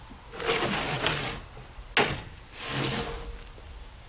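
Short Douglas fir log rounds being dragged and slid across the truck's flatbed, two scraping slides of about a second each, with one sharp knock of wood on the bed between them.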